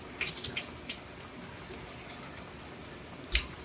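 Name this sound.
faucet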